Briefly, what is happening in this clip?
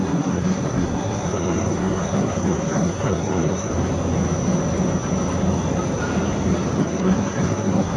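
Two-colour flexographic printing press running, its paper web feeding steadily through the rollers: a steady low hum with a constant high whine and faint rapid ticking.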